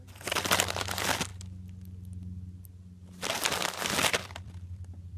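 A chipmunk rummaging inside an empty M&M's plastic snack bag, the wrapper crinkling in two bursts of about a second each, one near the start and one past the middle.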